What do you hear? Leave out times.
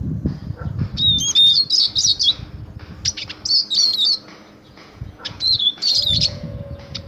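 Male Eurasian siskin singing.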